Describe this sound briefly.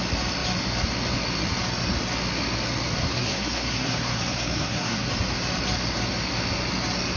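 Laser engraver running mid-engrave, its head scanning over birch plywood: a steady mechanical whir of fans and motors with a low hum.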